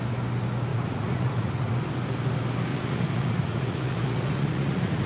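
Motor boat's engine running steadily under way, a low unbroken drone with a steady hiss above it.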